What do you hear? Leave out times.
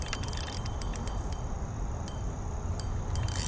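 Spinning reel's drag clicking in short bursts as a hooked fish pulls line, over a low steady rumble.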